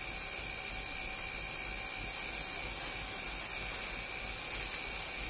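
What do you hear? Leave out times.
Wood lathe running steadily with a bowl spinning on it, a steady motor whine throughout.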